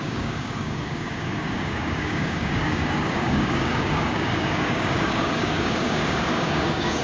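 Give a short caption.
EP2K electric locomotive running light at low speed, approaching and passing close by, its running noise growing steadily louder.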